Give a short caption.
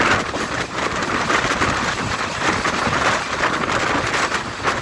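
A moving passenger train running at speed alongside a loaded goods train of open steel wagons that passes close by on the next track: a steady rush of running noise full of rapid wheel clatter and rattling.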